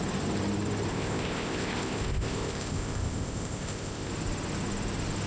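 Steady high-pitched insect chorus with a fast, even pulse, over a low engine rumble from a school bus pulling away.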